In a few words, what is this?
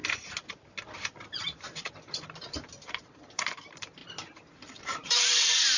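circular saw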